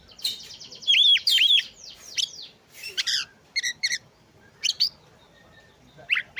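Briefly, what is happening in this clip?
Oriental magpie-robin singing in separate phrases with pauses between.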